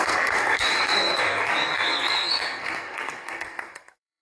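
Applause and cheering whistles from a small group, with single claps standing out, fading and then cutting off about four seconds in.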